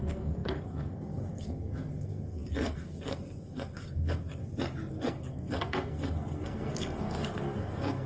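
A person eating with the fingers: scattered mouth clicks and smacks from chewing, with fingers scraping and tapping on the plate, thickest in the middle of the stretch.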